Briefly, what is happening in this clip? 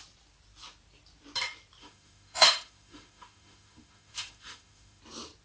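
Close-up sounds of a person eating rice noodles in curry sauce with fresh lettuce: chewing and crunching, with short wet mouth sounds and clicks.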